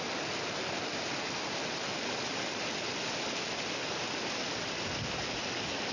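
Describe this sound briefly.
Shallow mountain river rushing over boulders in rapids, a steady noise of white water.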